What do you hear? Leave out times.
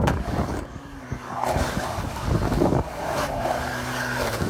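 Skateboard wheels rolling through a concrete pool-style bowl with a low rumble, broken by several sharp clacks of the board and trucks hitting the coping and landing.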